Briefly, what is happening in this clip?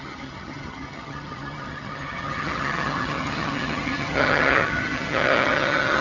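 Lionel O-gauge Polar Express model train running on the track with a steady rumble. The steam locomotive's whistle sounds in several short blasts.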